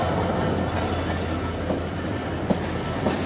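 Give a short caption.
Class 66 diesel-electric freight locomotive hauling tank wagons past, its two-stroke V12 engine giving a steady low drone.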